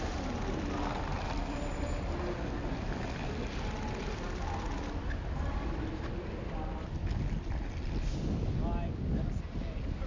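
Traffic noise from buses and cars idling and passing: a steady low rumble with background voices, and a short warbling chirp near the end.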